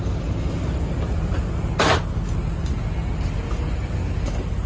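Steady low engine rumble of an idling vehicle, with one sharp clack about two seconds in, like a door or latch shutting.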